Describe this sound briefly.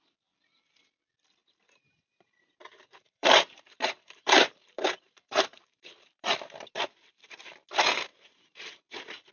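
A small batch of concrete (cement, sand and gravel) being mixed with water by hand, as the water is worked into the dry mix.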